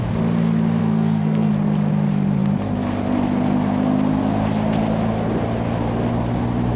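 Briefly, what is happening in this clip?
Motorcycle engine running at riding speed.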